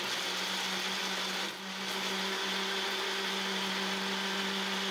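Small personal blender running as the cup is pressed down onto its motor base, blending a smoothie of fruit, yogurt, milk and ice. It is a loud, steady whir with a low hum. It cuts out for a moment at the start, dips slightly about one and a half seconds in, and stops just before the end.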